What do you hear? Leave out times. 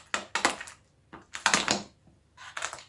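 Scissors cutting through packing tape that holds two cardboard boxes together, with the cardboard scraping.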